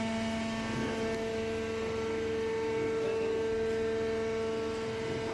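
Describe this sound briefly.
Hydraulic baler's power unit, an electric motor driving the hydraulic pump, running steadily with a constant pitched hum and its overtones.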